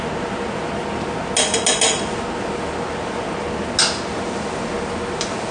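A few sharp metallic clinks against a stainless steel pot as iron powder is tipped in: three quick ones about one and a half seconds in and a single one about three and a half seconds in, over a faint steady hiss.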